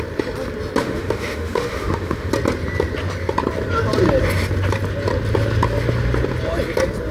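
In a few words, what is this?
tennis ball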